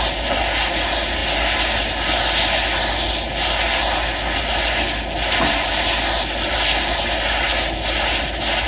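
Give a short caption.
Butane micro torch flame burning with a steady hiss, heating a fine silver wire ring to fusing temperature.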